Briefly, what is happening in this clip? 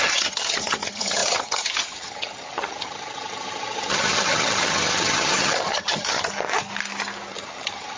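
A car running slowly as its tyre rolls over plastic toys.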